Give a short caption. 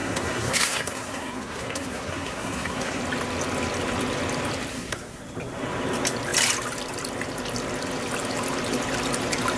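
Water churning and sloshing in the tub of a Panasonic 16 kg top-loading washer (NA-FS160P3X) agitating in its Super Delicado wash cycle, over a steady hum.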